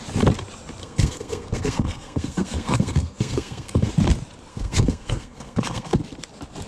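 Irregular knocks, clacks and rustling of items being handled and shifted around in boxes.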